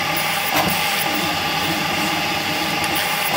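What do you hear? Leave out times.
Prusa MK4 3D printer fitted with a pellet extruder, running a print: a steady, faint whine of stepper motors with scattered clicks as the print head moves.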